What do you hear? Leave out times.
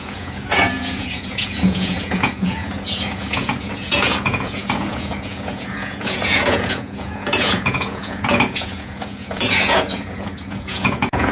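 A spatula scrapes and clinks against a metal kadai while chopped jute leaves are stirred into simmering water.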